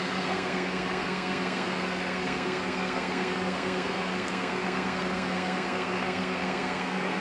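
Steady hum of a scrap wire stripping machine's 1 HP electric motor and reduction gearbox running idle, with no wire being fed through.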